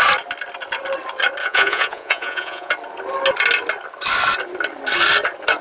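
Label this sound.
cordless drill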